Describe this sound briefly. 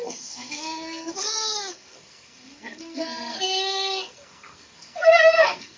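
Young Boer goat kids bleating over and over, short wavering calls from several animals, some high-pitched and some lower, in quick bunches with short pauses between them.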